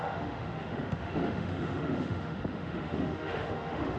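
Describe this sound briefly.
Electric commuter train running: a steady rumble with a low motor hum, broken by a few sharp clicks and knocks.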